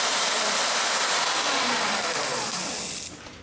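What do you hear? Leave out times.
Bench-test point-ignition rig spinning a distributor, running steadily with a loud whirring hiss.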